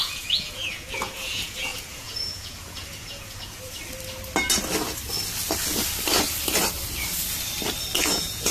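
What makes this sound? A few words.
spatula on wok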